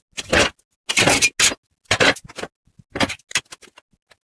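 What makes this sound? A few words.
tool handling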